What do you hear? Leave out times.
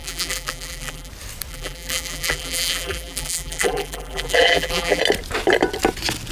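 Small knife slicing fresh vegetables, green stalks and carrots, on a plastic cutting board: an irregular run of crisp clicks and crunches as the blade cuts through and taps the board.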